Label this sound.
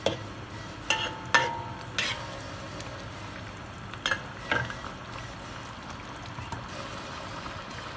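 wok stirring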